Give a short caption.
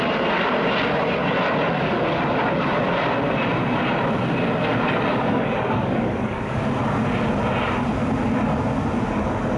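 Twin jet engines of an Airbus A321-200 at go-around thrust as the airliner climbs away from an aborted landing.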